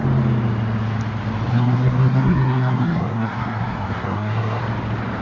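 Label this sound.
engine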